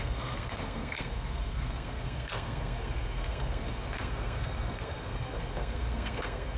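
A few faint, sharp clicks and ticks at irregular moments over a low steady hum, the loudest about two and a half seconds in.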